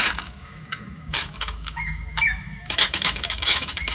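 A paintbrush stirring acrylic paint and water in a drinking glass, clinking and ticking against the glass. There are a few scattered clinks at first, then rapid clinking from about three seconds in.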